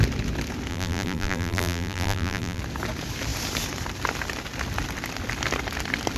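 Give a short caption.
Rain pattering steadily on a tent's fabric roof.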